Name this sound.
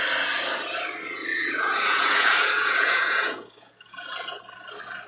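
bandsaw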